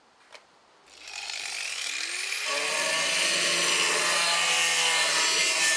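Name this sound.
angle grinder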